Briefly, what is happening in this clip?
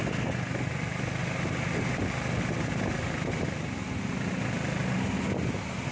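Heavy rain and traffic on a wet road: a steady hiss of rain and tyres with engines running underneath, broken by a few sharp knocks.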